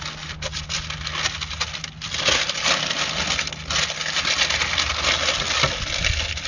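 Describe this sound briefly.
Baking paper and aluminium foil crinkling as they are folded around a seasoned fish to wrap it for cooking.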